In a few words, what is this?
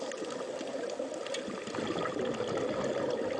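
water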